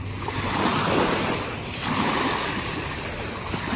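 Small waves lapping and washing up onto a sandy shore, rising and falling in gentle surges.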